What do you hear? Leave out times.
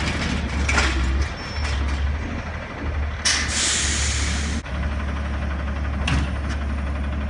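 Garbage truck engines running at low speed, with hisses of air brakes.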